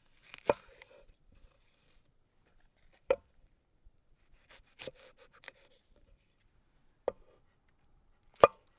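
A large knife slicing small sweet peppers and a serrano pepper on a thick wooden cutting block: about eight separate knife strokes knocking on the wood, unevenly spaced, the loudest near the end.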